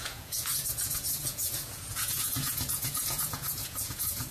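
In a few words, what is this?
eraser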